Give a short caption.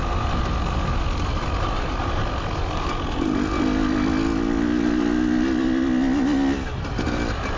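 KTM 300 EXC two-stroke dirt bike engine being ridden hard, its revs rising and falling over and over as the throttle is opened and shut, over a constant rush of riding noise.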